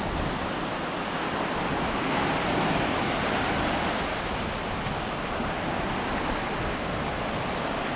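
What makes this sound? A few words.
ocean waves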